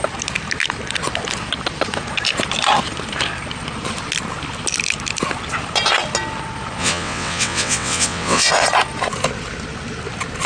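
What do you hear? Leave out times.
Raw crabs being broken apart and cleaned by hand, giving irregular small cracks, snaps and crackles of shell, with occasional light clinks.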